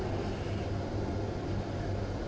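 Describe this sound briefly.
Toshiba passenger lift cab travelling upward, heard from inside the car: the steady ride noise of the moving lift, a low hum with a rumble.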